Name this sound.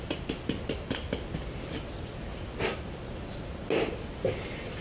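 measuring cup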